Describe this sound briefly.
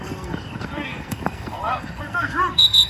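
Distant voices of players calling out across the field.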